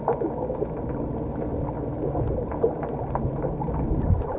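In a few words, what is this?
boat engine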